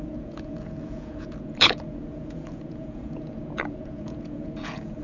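A steady low hum with a few short clicks over it; the loudest is a sharp noise about two seconds in.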